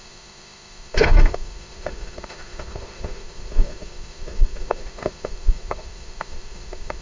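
Muffled underwater noise heard through a camera's waterproof housing: a loud rushing thump about a second in, then scattered clicks and knocks, over a faint steady hum.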